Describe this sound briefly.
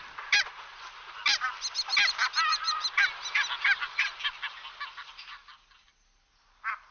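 Barnacle geese calling.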